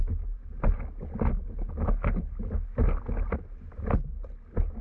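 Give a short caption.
River water slapping and splashing against the nose of an inflatable stand-up paddleboard as it rides through choppy current, in quick irregular slaps over a constant low rumble.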